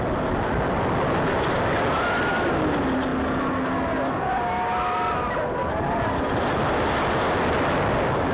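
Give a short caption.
Ring of Fire loop ride in motion, heard from a rider's seat: a loud, unbroken rushing noise, with short wavering calls from voices scattered over it.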